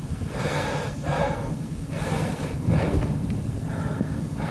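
A man breathing hard in short, irregular puffs close to the microphone, about one a second, from exertion while fighting a fish.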